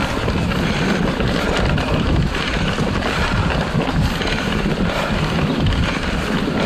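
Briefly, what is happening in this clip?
Wind buffeting the microphone of a camera on an Orbea Rallon mountain bike riding over a grass field, with a steady rumble from the tyres and frame on the uneven ground.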